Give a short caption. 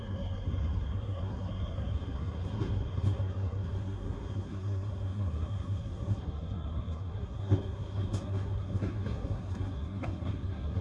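TEP70 diesel locomotive's 16-cylinder 2A-5D49 engine working under load as it accelerates a passenger train up a grade. It makes a steady low drone with a high whine that rises slowly. Wheels click irregularly over rail joints.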